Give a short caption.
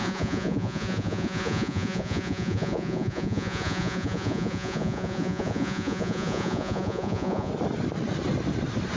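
Wind buffeting the phone's microphone in a steady low rumble, over the continuous wash of small sea waves breaking and running up a sandy beach.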